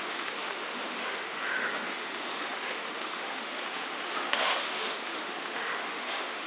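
Steady outdoor background hiss of wet weather, like light rain or running water. A single short, sharp noise comes about four seconds in, and faint short calls sound a couple of times.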